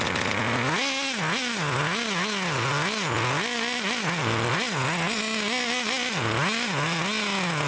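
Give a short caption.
A small high-revving engine.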